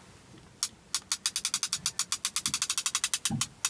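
Fishing reel clicking in a fast, even run of about nine sharp clicks a second, starting about a second in, with a halibut on the line.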